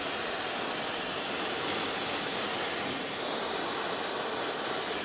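A can of compressed duster air held upside down is sprayed in one continuous hissing blast, shooting out its cold liquid propellant to chill the hot supercharger shaft. The hiss stops abruptly at the very end.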